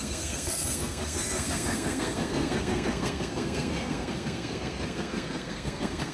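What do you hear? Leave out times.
Freight cars (tank cars and gondolas) rolling past on steel wheels: a steady rumble with fast clickety-clack as the wheels cross the rail joints.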